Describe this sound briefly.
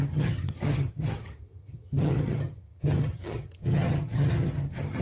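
A large inflated latex balloon being pressed and stomped under a high-heeled sandal on a tile floor without bursting: a run of dull thumps and rubbing of the rubber.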